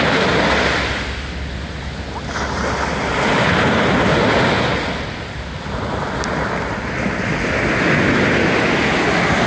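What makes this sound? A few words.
ocean waves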